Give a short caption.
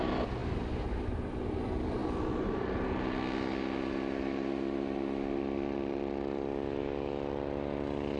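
Westland Wasp helicopter in flight, manoeuvring overhead: the steady beat of its rotors with the high whine of its Rolls-Royce Nimbus turboshaft engine, the pitch slowly sliding up and down as it passes and turns.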